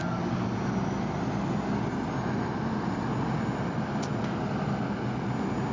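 2005 Ford F650 dump truck's engine running steadily while its hydraulic hoist raises the dump bed.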